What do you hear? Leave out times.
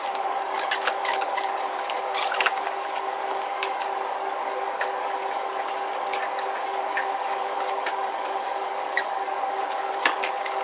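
Scattered light clicks and knocks of hand tools and metal parts as a gearbox is worked back into place on a car from underneath, over a steady mechanical hum.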